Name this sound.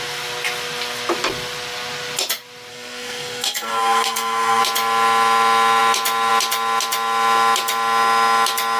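nail gun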